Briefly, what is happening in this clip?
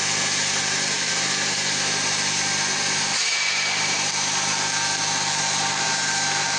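Mild-steel tube mill running: a steady machine hum from its drive and forming rolls.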